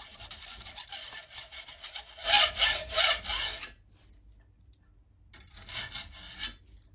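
Hacksaw cutting through the metal crank axle of a model steam engine's built-up crankshaft clamped in a vise, sawing out the axle section between the crank webs. Quick rasping back-and-forth strokes, loudest just before the middle, stop for about a second and a half and then start again for about another second.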